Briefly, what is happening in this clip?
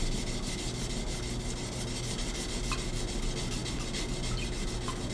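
Wet hand-sanding of a knife blade: a sanding block is rubbed back and forth over the steel blade flat under a trickle of water, in quick even strokes.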